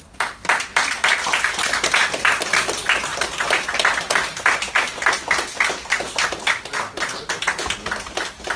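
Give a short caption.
A group of people clapping and applauding.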